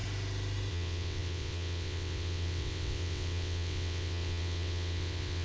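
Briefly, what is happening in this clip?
VW T5 van engine running steadily at idle, being warmed up toward operating temperature.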